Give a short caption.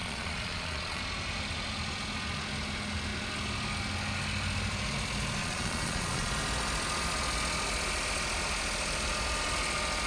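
Daihatsu Hijet kei truck's engine idling steadily. It grows louder.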